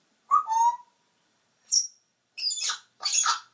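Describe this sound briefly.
African grey parrot calling.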